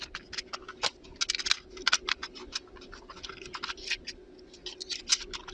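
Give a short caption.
Plastic case of an Aneng A830L multimeter being fitted back together by hand: many irregular small clicks and scratches.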